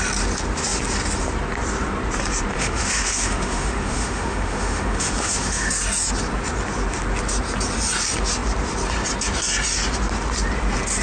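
Felt-tip marker scratching and tapping on card paper in short strokes as small hearts are drawn, over a low steady room hum. The sound drops out completely for a moment near the end.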